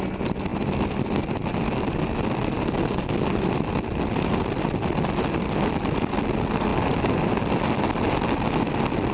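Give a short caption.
Triumph Tiger Sport 660's 660 cc inline three-cylinder engine pulling hard in a lower gear at motorway speed, mixed with steady wind rush over the microphone.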